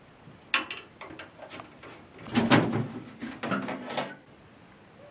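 Handling noise from a countertop microwave oven being shifted and turned on a table: a sharp knock about half a second in, then a short run of clattering and scraping of its sheet-metal body for about two seconds.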